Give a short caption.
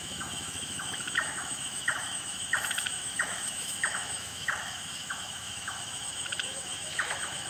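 Night-time chorus of insects and frogs at the water's edge: a steady high-pitched insect trill runs throughout.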